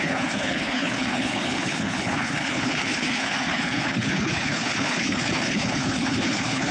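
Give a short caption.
Tractor engine running steadily, powering a F.lli Merlini M60 manure spreader with two vertical beaters as it spreads manure on a meadow.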